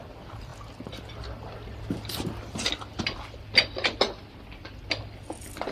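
Metal clicks and knocks of hose couplings and a hydrant standpipe being handled and fitted as a hard suction hose is connected between a fire hydrant and a fire engine's pump inlet, scattered and irregular over a low steady hum.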